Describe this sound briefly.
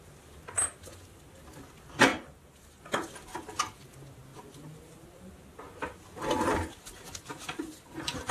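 Irregular metal clinks, knocks and rubbing as the wheels and hubcaps of a 1962 Tonka Motor Transport toy truck are handled and worked off.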